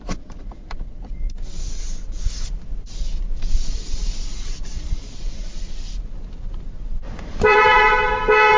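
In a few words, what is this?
car horn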